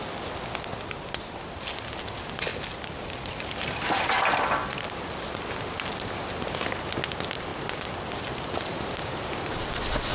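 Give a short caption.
Dry grass tinder and kindling being handled at a fire pit: scattered sharp clicks and crackles, with a few short bouts of rustling.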